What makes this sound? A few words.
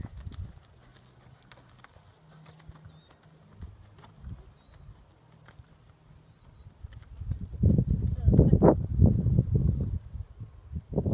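horse hooves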